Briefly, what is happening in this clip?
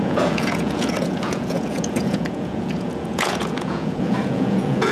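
Kitchen clatter: live abalone shells and utensils knocking and clinking against plastic tubs and containers, a few sharp knocks scattered through, over a steady kitchen hum.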